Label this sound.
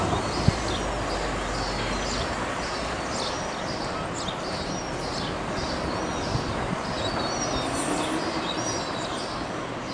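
gull chick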